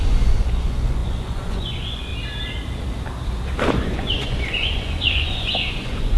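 Outdoor ambience of songbirds chirping in short phrases over a steady low rumble, with a single sharp snap about three and a half seconds in.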